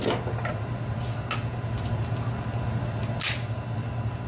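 Soft eating clicks and smacks, then one sharp crack about three and a half seconds in as a cooked lobster claw's shell is snapped by hand, over a low steady hum.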